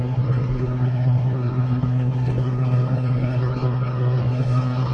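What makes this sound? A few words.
reversing alarm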